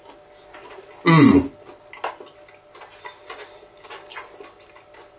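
A person chewing a mouthful of food: many small, soft mouth clicks, with one brief louder voiced sound about a second in. A faint steady hum runs underneath.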